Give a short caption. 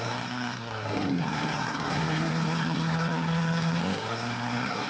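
Portable fire pump engine revving hard.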